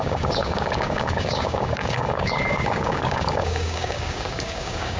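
A pot cooking over a wood fire, with many small crackles and pops that thin out after about three and a half seconds.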